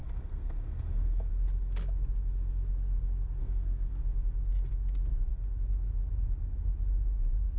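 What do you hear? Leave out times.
Car driving on snow-covered roads: a steady low rumble of engine and tyres.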